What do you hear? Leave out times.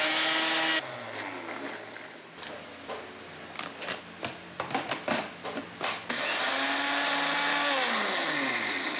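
Small electric blender motor running in two bursts.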